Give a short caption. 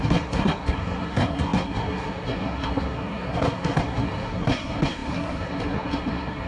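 JR Shikoku 8000 series electric train pulling slowly into a station, its wheels clicking over the rail joints in close pairs, one pair per bogie, over a steady rolling rumble.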